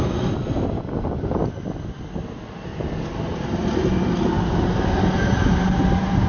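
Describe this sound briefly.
Class 323 electric multiple unit pulling away from the platform and passing close by: its traction motors whine, rising in pitch as it gathers speed, over the rumble of the wheels on the track.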